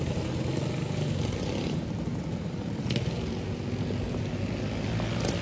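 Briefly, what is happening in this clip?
Small gas mini bike engines revving and accelerating hard down a dirt drag strip.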